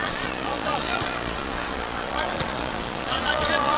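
Scattered voices of spectators and players at an outdoor football match, several people calling and talking at once over a low background murmur.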